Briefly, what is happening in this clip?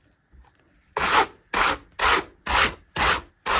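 Brush drawn over fibre on a blending board's carding cloth: a few faint strokes.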